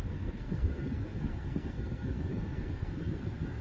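Steady low rumble inside the cabin of a 2018 VW Atlas: the engine idling, with the air-conditioning blower running.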